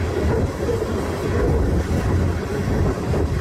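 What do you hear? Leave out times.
Freight car rolling along the track, heard from on board.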